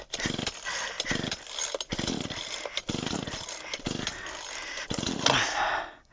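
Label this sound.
chainsaw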